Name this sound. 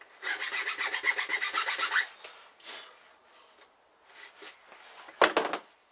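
file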